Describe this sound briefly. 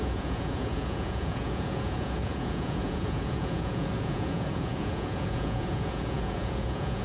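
Drone dock's air conditioner running in cooling mode, blowing cold air onto the drone battery: a steady fan-and-machine noise with a faint constant hum.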